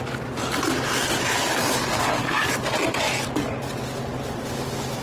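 Clear plastic bag rustling and crinkling as a goblet is pulled out of it, with a few sharper crackles; it dies down about three and a half seconds in.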